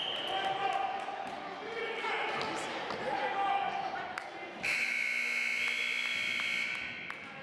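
Gym scoreboard buzzer sounding one steady tone for about two seconds, starting about four and a half seconds in. Around it, basketball bounces and the voices of players and spectators echo in the hall, with a short high tone right at the start.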